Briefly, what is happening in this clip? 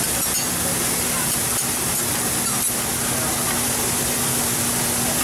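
Steady sizzling hiss of food and liquid steaming on a hot teppanyaki griddle, with a few light clicks of metal spatulas on the plate and a steady low hum underneath.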